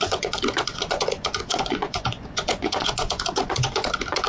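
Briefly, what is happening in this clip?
Fast, continuous typing on a Waycos Thinkway full-size mechanical keyboard with Cherry MX Silent Red switches and thick sound-damping foam inside: a dense stream of key clicks, broken by a few brief pauses.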